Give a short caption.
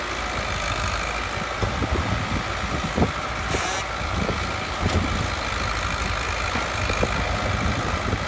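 Caterpillar 424B backhoe loader's diesel engine running steadily under load while its backhoe digs a trench, with a few brief knocks.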